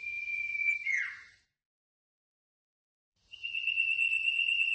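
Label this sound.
common iora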